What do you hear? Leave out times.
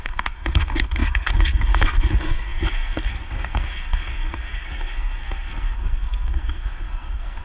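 Wind buffeting the microphone of a camera riding along on a moving road bicycle, with tyre noise on the tarmac path.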